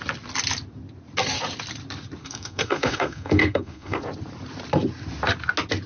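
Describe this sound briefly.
Small objects being handled and shuffled aside on a desk: irregular rustles, light clicks and knocks as items are picked up and set down.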